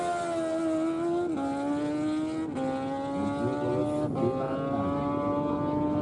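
Kawasaki Z-series sport motorcycle accelerating hard down a drag strip, its engine held high in the revs. The engine note drops sharply at each upshift, about four times, as the bike pulls away through the gears.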